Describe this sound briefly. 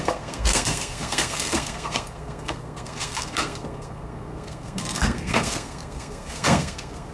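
Foil trading-card packs and their cardboard box being handled: crinkling wrapper rustles with scattered light clicks and taps.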